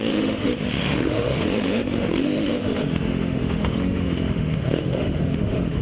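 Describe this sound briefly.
50cc youth motocross bike's engine heard from the rider's helmet, revving hard and pitching up and down as the rider works the throttle and gears over the dirt track.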